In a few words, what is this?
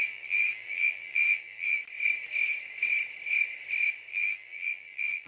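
cricket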